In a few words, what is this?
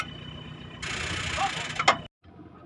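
hand tools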